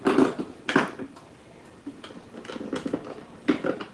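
Small plastic miniature toys clicking and clattering as they are handled and picked out of a hard plastic display tray: a few sharp clicks, the loudest about a second in, then softer light rattles.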